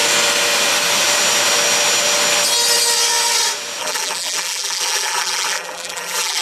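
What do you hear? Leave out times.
Dremel rotary tool with a carbide reaming bit running at high speed, with a vacuum hose drawing off the dust at the hole.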